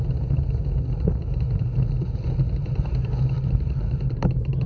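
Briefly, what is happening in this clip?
Steady low rumble of wind and handling noise on a bike-mounted action camera's microphone.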